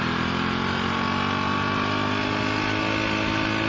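An engine held at high revs with a steady, even pitch that creeps slowly upward.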